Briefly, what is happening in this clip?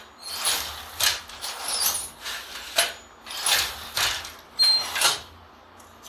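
Wooden handloom being worked: repeated clacks, sliding rasps and squeaks of the sley and shuttle in quick irregular bursts.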